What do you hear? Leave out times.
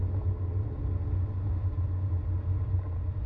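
Car driving on a wet highway, heard from inside the cabin: a steady, loud low rumble of road and engine noise.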